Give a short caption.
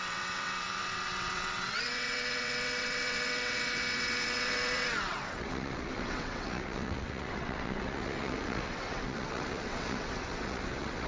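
RC model airplane's motor and propeller whining under power.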